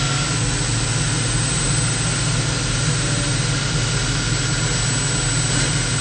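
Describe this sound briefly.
Half-inch Kennametal HARVI III end mill roughing Monel 400 in a CNC mill.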